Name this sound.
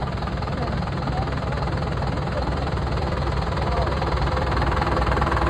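engine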